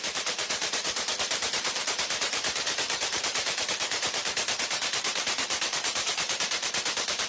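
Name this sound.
machine gun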